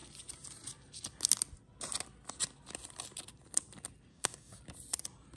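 Trading cards being slid into thin plastic card sleeves: scattered plastic crinkles and sharp little clicks.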